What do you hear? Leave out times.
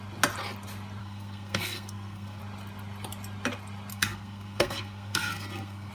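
Metal spoon stirring a thick coconut-milk sauce in a nonstick frying pan, knocking and scraping against the pan about a dozen times at irregular intervals, over a steady low hum.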